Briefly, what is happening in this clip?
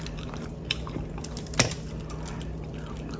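Close-up eating sounds of mussels: wet chewing, with scattered sharp clicks and smacks as the black mussel shells are handled and the meat is pulled out.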